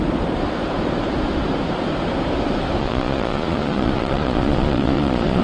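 Steady wash of ocean surf breaking on the beach, mixed with a low rumble of wind on the microphone.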